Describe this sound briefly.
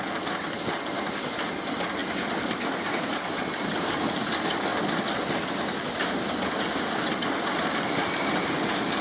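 Bulldozer working.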